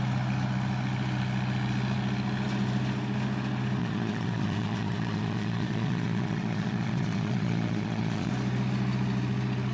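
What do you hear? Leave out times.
Engine running at a steady, unchanging speed close by.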